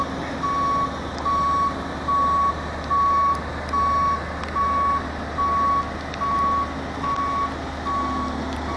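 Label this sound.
reversing alarm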